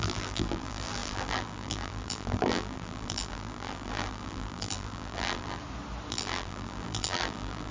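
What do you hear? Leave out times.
Computer mouse clicks and keyboard keystrokes, sparse and irregular, with a few louder clicks spread through.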